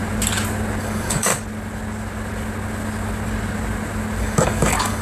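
Steady low hum in a small room, with a few soft clicks and rustles as hands handle hair. There is one sharper click about one and a half seconds in and a short cluster of clicks near the end.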